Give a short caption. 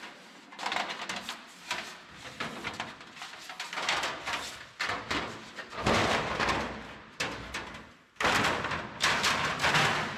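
Thin coated sheet metal being handled in a roll-forming and seaming machine: a run of clanks and thuds with the rattle of the flexing sheet.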